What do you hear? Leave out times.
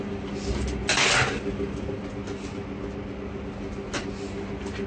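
Small hard clicks and clatter as a laptop motherboard and its heatsink and fan assembly are handled on a workbench.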